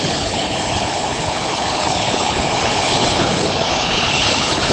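Jet engines of a Boeing 737 airliner running at low power as it taxis: a steady rushing noise with a faint high whine.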